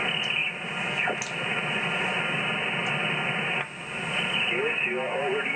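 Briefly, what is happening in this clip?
HF transceiver's speaker on 27.590 MHz upper sideband: a steady hiss of band noise, cut off above about 3 kHz by the receive filter, with faint, garbled sideband voices drifting in and out and a few brief dips in level.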